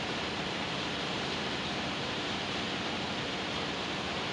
Zuid, Rotterdam, Netherlands - Waterbus
Recorded using Soundman binaural mics while traveling on the waterbus
Zuid-Holland, Nederland, 10 August 2021